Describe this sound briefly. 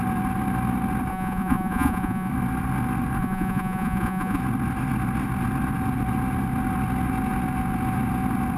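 Motorboat engine running steadily at speed, with a constant whine over the rush of water and wind.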